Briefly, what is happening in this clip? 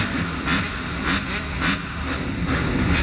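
A line of motocross dirt bikes at the starting gate, engines running with uneven throttle blips.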